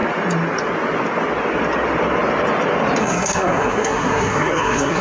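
Steady background traffic noise, with a short vehicle horn toot near the end.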